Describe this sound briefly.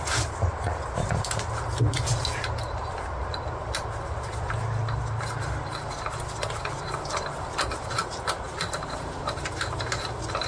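Light, irregular metallic clicks and taps of a hand tool working loose the bolts of a Volkswagen Haldex coupling pump, with a faint low hum underneath.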